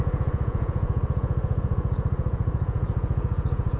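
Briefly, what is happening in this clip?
A vehicle engine running steadily at a constant low speed, as at idle, with a rapid, even pulse.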